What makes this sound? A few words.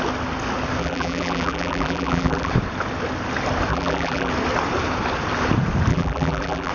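wind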